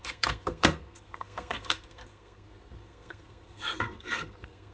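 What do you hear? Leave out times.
Irregular small metallic clicks and clinks: pliers fitting circlips and a clip onto the steel rod in a plastic sewing machine top cover. The clicks come in scattered clusters.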